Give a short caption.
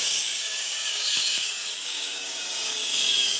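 Handheld circular saw running along a guide rail, ripping through a thick, partly rotted wood slab with a steady, mostly high-pitched cutting noise.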